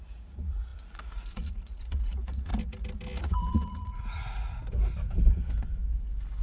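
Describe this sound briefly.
Wind buffeting the microphone.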